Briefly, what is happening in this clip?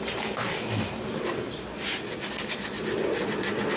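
Knife working through a striped bass on a cutting board, cutting the fillet away from the skin.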